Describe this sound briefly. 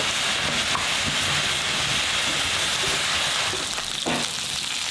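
Pieces of pork frying in a pan, a steady sizzling hiss.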